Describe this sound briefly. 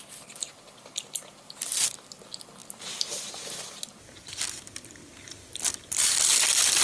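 Sporadic crunches and clicks of crusty bread being torn and chewed, with a crinkly plastic bakery bag underneath.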